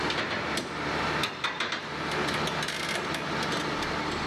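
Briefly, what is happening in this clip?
Diesel engine of a tracked impact crusher running steadily.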